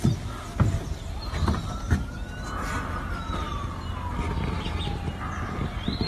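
A distant siren wailing slowly, its pitch rising about one and a half seconds in and then falling gradually. Under it are low rumble and a few soft thumps.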